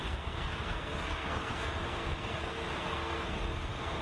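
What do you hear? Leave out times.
Volvo EC300DL excavator working while it loads a Volvo A25E articulated dump truck.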